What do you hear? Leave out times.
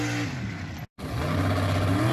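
Race engines of sand drag trucks on paddle tires launching and accelerating hard down a sand track, the pitch climbing through each run as the tires sling sand. Several separate runs follow one another, each breaking off abruptly.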